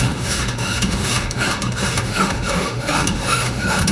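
Wire whisk stirring a thickening pudding mixture in a metal pot, scraping and tapping against the pot in a steady rhythm of about three strokes a second. The pudding is being kept moving as it heats so it doesn't burn or clump.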